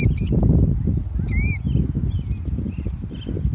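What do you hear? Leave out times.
Killdeer giving alarm calls at its nest: long, high, rattling trills broken by sharp rising-and-falling notes.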